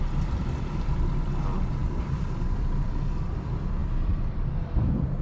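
Wind buffeting the microphone: a steady, rough low rumble with uneven gusty flutter that cuts off abruptly near the end.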